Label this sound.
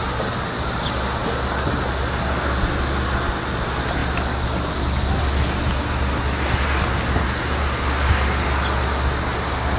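steam locomotive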